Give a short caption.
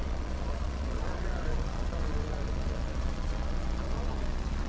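Background chatter of people mingled with a steady low hum, with no close speech.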